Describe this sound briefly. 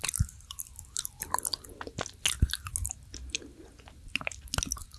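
Close-up mouth sounds of soft, fudgy planet chocolate being chewed and rolled in the mouth.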